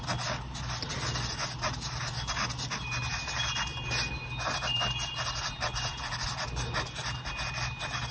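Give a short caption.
Ballpoint pen writing by hand on workbook paper: faint, quick scratching strokes.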